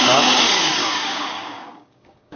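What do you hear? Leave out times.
Ninja blender running at speed, blending vitamin C tablets into water.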